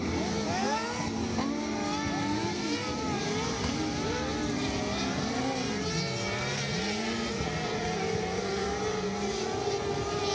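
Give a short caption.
Several kart cross buggies' engines racing on a dirt track. Their pitches overlap and rise and fall continuously as they accelerate and ease off through the corners.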